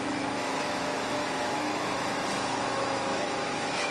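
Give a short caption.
Railway tie-replacement machine swapping wooden ties for concrete ones, its machinery running in a continuous mechanical din with a hum that comes and goes and a few sharp metallic knocks.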